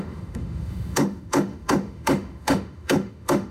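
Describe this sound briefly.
Hammer tapping a part of a drift car back into place.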